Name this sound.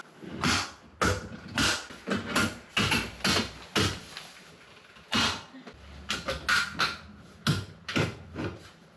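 construction work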